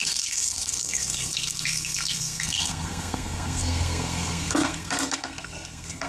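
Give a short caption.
Chicken pieces deep-frying in hot oil in a steel kadai, a steady sizzling hiss.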